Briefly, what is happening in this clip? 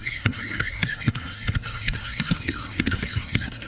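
Jacket fabric rubbing and knocking against a chest-mounted action camera, with many irregular clicks and scrapes, over a low steady hum.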